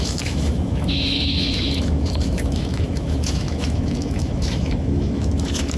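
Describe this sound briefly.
Gloved hand rubbing spice, garlic and oil into raw chicken breasts, making soft, wet squishing and crackling.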